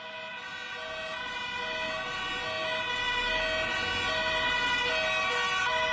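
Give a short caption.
Two-tone sirens of several Dutch fire engines sounding together, their alternating high and low notes overlapping.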